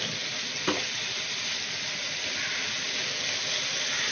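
Soya chunks and baby corn sizzling in hot oil in a nonstick frying pan as they are stir-fried, with the spatula knocking against the pan twice in the first second.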